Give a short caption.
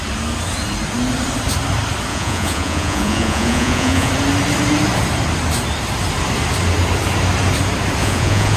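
Road traffic.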